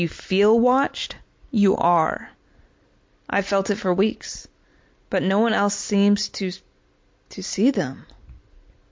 Speech > Solo speech
A creepy hook dealing with paranoia and unseen observers—great for horror or conspiracy narratives.